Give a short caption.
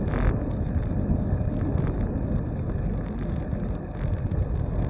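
Wind buffeting the microphone of a bicycle's handlebar camera while riding, over steady road and tyre rumble.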